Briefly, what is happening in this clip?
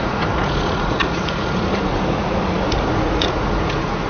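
Small screwdriver driving screws into the plastic base of an Eee PC netbook: scattered, irregular light clicks and ticks, a few sharper than the rest.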